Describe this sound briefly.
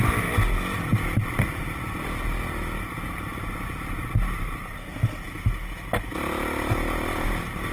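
Dirt bike engine running and revving up and down while the bike rides a rough trail, with frequent sharp knocks and clatter as it bounces over bumps.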